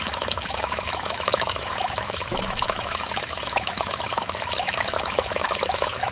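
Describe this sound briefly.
Steady trickling, splashing water: a continuous rush dense with fine drop sounds, even throughout.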